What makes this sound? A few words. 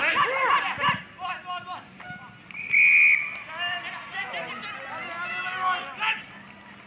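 football crowd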